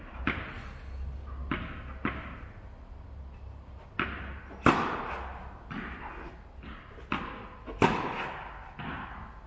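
Tennis balls being bounced and struck with a racket in forehand drills: a string of sharp knocks at uneven spacing, each trailing a long hall echo, with the two loudest hits about four and a half and seven and a half seconds in.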